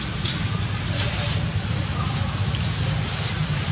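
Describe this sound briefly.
Steady outdoor ambience: a constant high-pitched insect drone over a low rumble.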